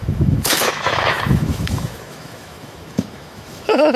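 A single shotgun shot fired into the air, sharp and loud, with a short echo after it. Two faint clicks follow later.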